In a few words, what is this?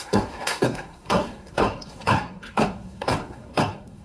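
metal knocks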